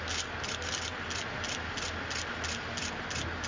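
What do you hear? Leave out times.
Train of blue 12-series passenger coaches hauled by an ED75 electric locomotive, rolling slowly through a station with a steady rumble and hum.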